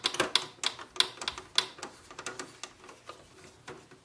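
Hand screwdriver undoing a screw in the plastic ink-tank housing of an Epson EcoTank printer: a quick run of sharp clicks, several a second, thinning out after about two seconds.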